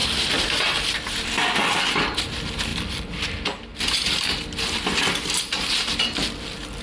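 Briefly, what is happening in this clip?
Plastic wrapping crinkling and rustling as it is pulled off a rack's metal tubes, with the tubes clinking and knocking against each other and the board again and again.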